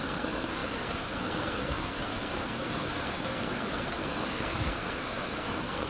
種瓜坑溪, 埔里鎮成功里, Taiwan - Brook
Brook, Standing streams
Puli Township, Nantou County, Taiwan, 19 April 2016, 14:32